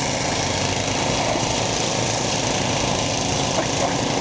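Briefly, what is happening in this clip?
A small engine running steadily at an even level, with a constant low hum.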